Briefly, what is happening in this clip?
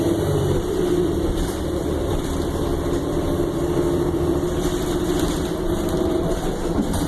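2009 Orion VII transit bus running along the road, heard from inside the passenger cabin: engine and drivetrain drone with a steady tone that rises and falls slightly in pitch as the bus speeds up and eases off.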